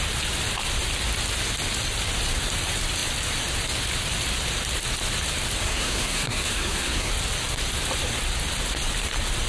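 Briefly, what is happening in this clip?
Steady light rain hissing, with scattered single drops tapping sharply on an umbrella overhead.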